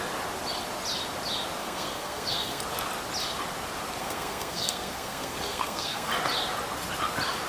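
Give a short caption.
A small bird chirping over and over.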